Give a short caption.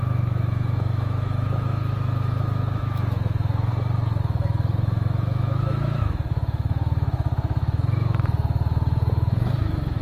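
Engine and road noise of a vehicle being ridden along a rough road, under a heavy wind rumble on the microphone.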